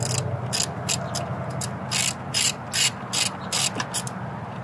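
Socket ratchet clicking in short runs, about two to three a second, as the nut on the battery's positive terminal is loosened to disconnect the battery; the clicking stops a little after four seconds in.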